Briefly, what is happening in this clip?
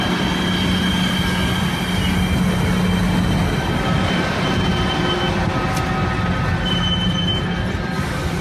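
ÖBB Railjet passenger coaches rolling past on the rails.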